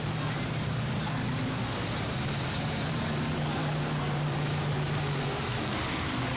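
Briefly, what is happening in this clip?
Several race car engines running together on the oval track, a loud, steady drone that holds throughout.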